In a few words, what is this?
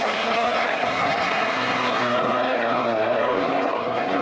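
race cars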